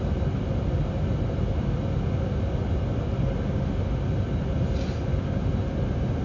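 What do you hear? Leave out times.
Steady cabin noise of a jet airliner sitting at idle while it waits to take off: an even rumble with a constant mid-pitched hum and a faint high whine, unchanging throughout.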